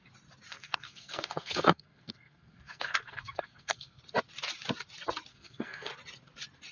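Macaques handling a crumpled plastic cup and bottle on dry leaf litter: irregular crinkling of plastic and rustling leaves, loudest about one and a half seconds in, with a few short monkey calls.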